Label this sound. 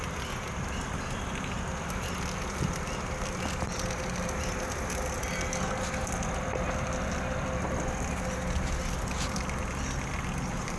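ambient noise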